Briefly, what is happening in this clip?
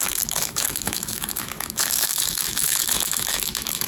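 A hockey card pack being opened by hand.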